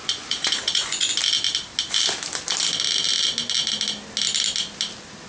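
RadiaCode 103 scintillation detector clicking for each radiation count, held against a thorium gas mantle. The clicks are sparse at first and run together into a rapid crackle from about two and a half seconds in as the count rate climbs.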